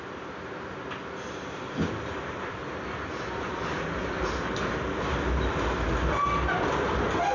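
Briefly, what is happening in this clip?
R62A subway car standing at the platform with a steady hum.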